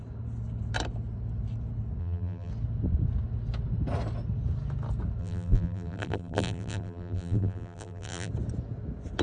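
Metal hand tools clicking and clinking: a 13 mm socket wrench working on the fasteners of a truck's air filter box, with a short scrape about three and a half seconds in and a quick run of clicks near the end. A steady low hum runs underneath.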